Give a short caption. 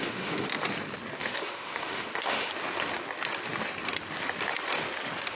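Mountain bike rolling along a dirt forest trail, heard from a camera mounted on the bike.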